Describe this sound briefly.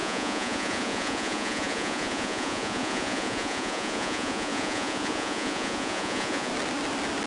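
Paramotor engine and propeller running steadily in flight, a loud unchanging drone at one pitch, mixed with rushing air on the microphone.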